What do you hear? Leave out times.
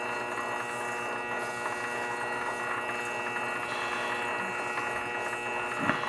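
Grizzly G0768 lathe running slowly at about 63 RPM: a steady hum with several fixed whining tones from its drive.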